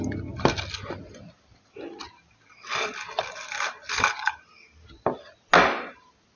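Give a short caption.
Lay's potato chips rustling and crackling as fingers pick through a bowl of them, in irregular bursts.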